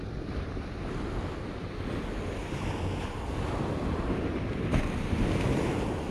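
Ocean surf washing on a beach, with wind on the microphone; it swells about three and a half seconds in and fades out near the end.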